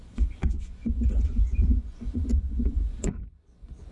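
Metal clicks and knocks of hand work on a minimoto engine as the water pump is unbolted with an Allen key and pulled free, over a low rumble. The sharpest click comes about three seconds in.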